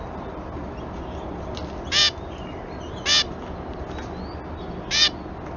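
Adult zebra finch giving three short, loud calls, about one to two seconds apart, over a steady background hiss.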